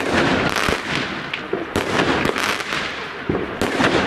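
Aerial fireworks going off: a string of sharp bangs from bursting shells at irregular intervals, with a steady hiss between them.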